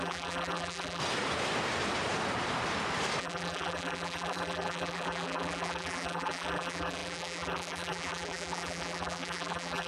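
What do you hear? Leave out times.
Double-stack intermodal container well cars of a freight train rolling past: a steady rumble of steel wheels on rail with repeated clicking of the wheels over the track.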